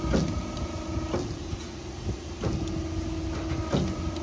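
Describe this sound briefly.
Hydraulic crimp-curving press on a roof sheet roll forming machine running in automatic mode.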